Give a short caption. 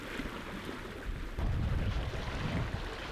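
Wind buffeting the microphone in gusts over the wash of sea waves.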